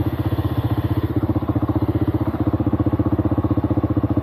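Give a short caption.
Motorcycle engine running under way.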